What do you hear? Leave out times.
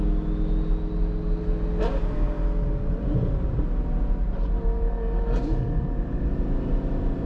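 A car's engine heard from inside the cabin at highway speed, holding steady revs for long stretches.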